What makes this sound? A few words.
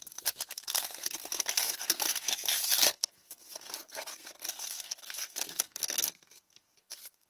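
card pack wrapper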